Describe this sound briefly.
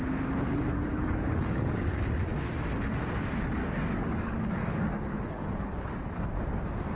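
Heavy wind rush over the microphone of a Honda CB1000R at riding speed.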